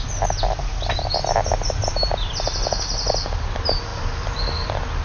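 Small birds chirping and giving short high trills, with a lower, rapid rattling call in the first half, over a steady low wind rumble on the microphone.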